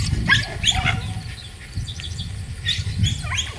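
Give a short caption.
Beagle puppies whining and yipping: short, high calls that glide sharply in pitch.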